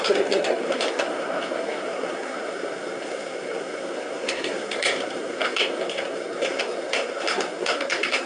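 Buttons of a handheld game controller clicking in quick, irregular presses, coming more often in the second half, over a faint steady room hiss.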